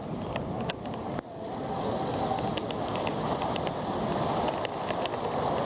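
Wind blowing across the microphone, a steady rushing with scattered light ticks, aboard a cruise ship under way at sea.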